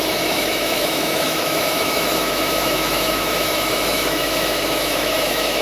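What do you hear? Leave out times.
A homemade grain loader running steadily, its motor humming with a few constant tones while grain pours into its hopper.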